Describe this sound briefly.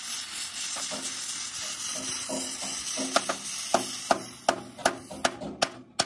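Oxy-fuel gas torch hissing steadily as it heats the steel of a truck chassis frame.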